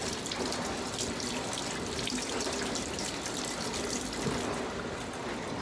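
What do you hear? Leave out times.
Kitchen tap running steadily into a sink.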